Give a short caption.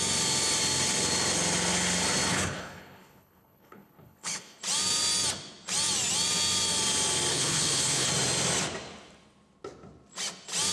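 Cordless drill with a 5/16 in (8 mm) bit drilling plug-weld holes through the outer sheet-steel panel of a car fender.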